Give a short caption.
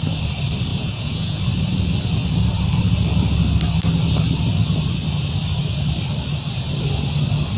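Steady high chorus of crickets over a burning wood campfire.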